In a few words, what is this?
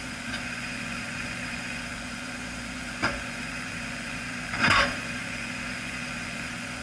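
seismic weight drop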